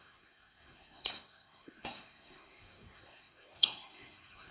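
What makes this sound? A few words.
computer mouse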